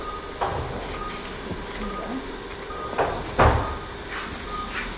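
Steady hiss of the surgical suction in the ear canal, with a patient monitor's pulse beep sounding faintly about every 0.7 s. A few short knocks of metal instruments come through, the loudest a little past halfway.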